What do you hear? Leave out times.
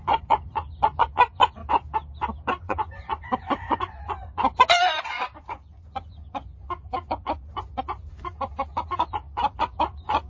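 Many chickens clucking in a dense stream of short, rapid calls, with roosters crowing loudly now and then over it.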